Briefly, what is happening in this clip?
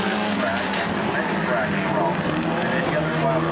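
Several Hornet-class compact race cars running laps together, their small four-cylinder engines making a steady, overlapping drone.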